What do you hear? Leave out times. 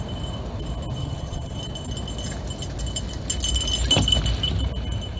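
A mountain bike with a dog running beside it comes closer and passes near by on a trail covered in dry leaves.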